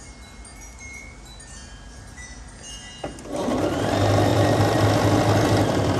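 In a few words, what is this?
sewing machine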